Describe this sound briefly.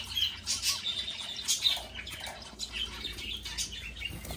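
A flock of aviary finches, mostly zebra finches with some Gouldian finches, calling all the time: a steady stream of short, overlapping chirps and beeps from many birds at once.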